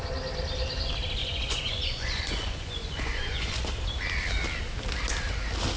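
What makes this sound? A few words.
birds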